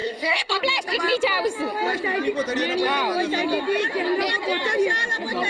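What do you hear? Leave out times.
Women talking, several voices overlapping at once.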